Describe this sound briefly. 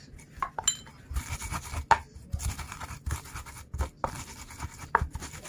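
Pestle pounding and grinding shallots and garlic in a wooden mortar (cobek).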